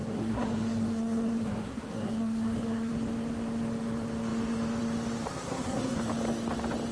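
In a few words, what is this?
motorcycle engine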